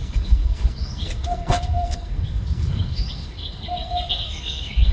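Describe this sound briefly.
Small birds chirping.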